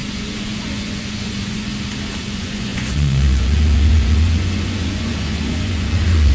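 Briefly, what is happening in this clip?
Small two-stroke engine of a multi-tool pole chainsaw running.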